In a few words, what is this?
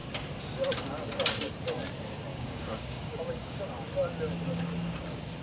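karabiner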